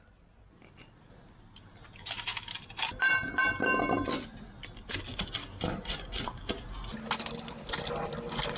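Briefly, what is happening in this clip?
Small metal parts and hand tools clinking and rattling as nuts, sockets and exhaust-manifold hardware are handled and fitted.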